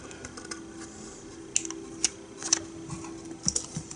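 Light clicks and taps of fingers handling a small metal soldering station while peeling the protective film from its display, the clicks coming in a few quick clusters in the second half. A faint steady hum runs underneath.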